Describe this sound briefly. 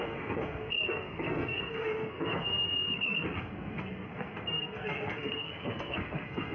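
Passenger train pulling out at low speed, heard from the open coach door: steel wheels squeal against the rails in short, high, repeated squeals over a steady rattle. Sharp clanks and knocks from the coaches and the wheels running over rail joints and points come through the squealing.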